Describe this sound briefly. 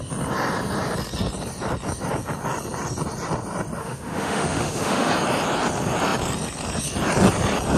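Handheld butane gas torch burning with a rushing, hissing flame as it is passed over a whole lamb carcass, the noise swelling and dipping as the torch moves.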